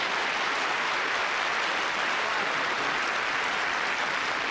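Studio audience applauding a comedy punchline, a dense, steady clapping.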